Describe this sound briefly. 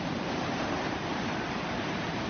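Ocean surf breaking and washing up the sand in a steady rush of waves and foam.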